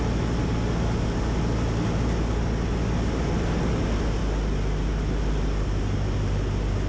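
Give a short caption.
An Avid Flyer's Jabiru 2200A four-cylinder air-cooled engine and propeller, heard from the cockpit on the landing approach, running steadily at approach power.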